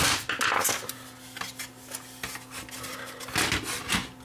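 Hands handling the opened Panasonic DVD-S35 player: knocks and clatter of its sheet-metal chassis and plastic disc mechanism, a few sharp knocks in the first second and another cluster about three and a half seconds in, with quieter rattling between.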